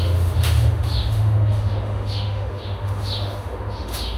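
A bird chirping repeatedly, about five short falling chirps roughly a second apart, over a steady low rumble.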